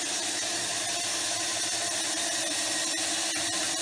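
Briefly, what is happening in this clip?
Highland Park lapidary core drill's bit grinding into stone as it is fed down: a loud, steady grinding noise with high squealing tones.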